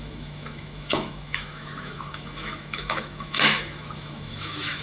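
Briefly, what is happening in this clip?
Oracle cards being drawn from a spread and turned over onto the table: a few sharp card clicks over a faint rustle.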